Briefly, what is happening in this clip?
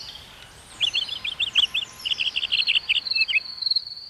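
Birds singing, many short whistled phrases and chirps.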